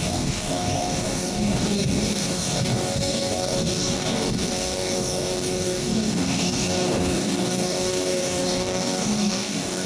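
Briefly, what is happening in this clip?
Gas-turbine engine of a large radio-controlled T-33 model jet running with a steady whine as the jet flies past and lands.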